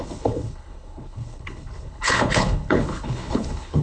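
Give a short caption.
Scattered clicks, clacks and thunks of a rifle bipod being handled: its legs pulled out to a longer setting and the rifle set down and shifted on a wooden table.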